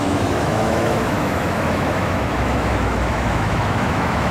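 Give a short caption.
Steady road traffic: cars and trucks driving through a busy multi-lane intersection, tyre noise and engines mixed.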